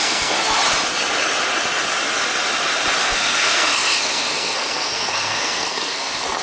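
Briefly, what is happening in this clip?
Plasma cutter torch on an ArcDroid portable CNC cutting spiral cut-outs in a steel pulley: a loud, steady hiss of the arc and its air.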